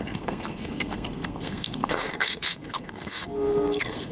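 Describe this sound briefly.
Two people eating crab curry and rice by hand: wet chewing, lip-smacking and slurping, with quick clicks and smacks throughout.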